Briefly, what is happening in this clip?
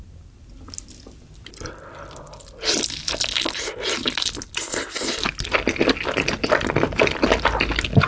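Close-miked biting and chewing of a sauce-glazed grilled chicken drumstick, with dense crackling chews.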